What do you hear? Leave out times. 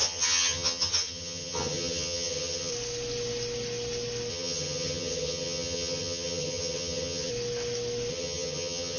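Chopped carrot, onion, tomato and garlic sizzling in hot oil in a frying pan.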